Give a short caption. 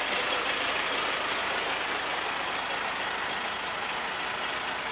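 GAZ-3309 truck's MMZ D-245 four-cylinder diesel idling steadily.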